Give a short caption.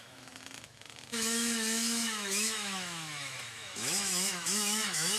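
Small youth dirt bike engines revving hard on a wooded trail climb. The pitch rises and falls as the throttle is worked.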